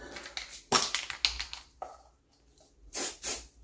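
Aerosol can of weldable primer being sprayed in three short hisses, the first the loudest.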